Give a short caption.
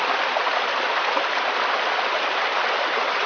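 Small forest stream running over rocks and a little waterfall: a steady, even rush of water that does not change.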